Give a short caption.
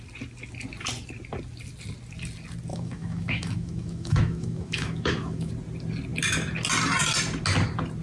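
Eating sounds: close chewing, with scattered sharp clicks of a spoon and fork against a ceramic bowl and plate.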